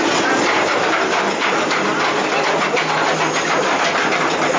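Mine-train ride's ore cars rolling along the track, a steady noisy clatter with a run of fast rattling through the middle.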